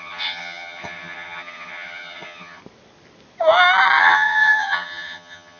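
Domestic cat meowing twice: a long, quieter, drawn-out meow that slowly falls in pitch, then a loud meow of over a second that starts with a rising pitch.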